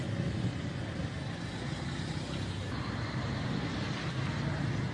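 Steady road-traffic and engine noise, a continuous low rumble with a hiss over it.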